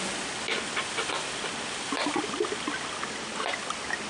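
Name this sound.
plastic bottle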